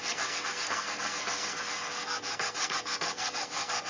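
Hand scrubbing on a moped's front fender, quick back-and-forth rubbing strokes several times a second, working at a stubborn mark that will not come off.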